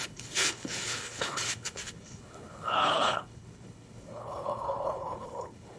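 A person's breathing and mouth sounds right at a phone's microphone: small clicks, one loud breathy exhale about two and a half seconds in, then a short voiced sound.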